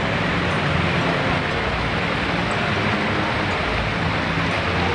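Muddy floodwater rushing through a street, a loud, steady rushing noise with a low rumble underneath.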